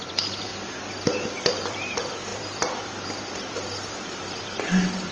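A few sharp clicks and light knocks as pitted green olives are shaken out of a glass jar and dropped onto a pizza, over a steady hiss.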